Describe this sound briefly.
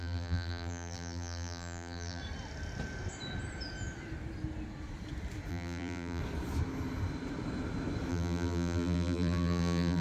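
A London tram arrives at the platform.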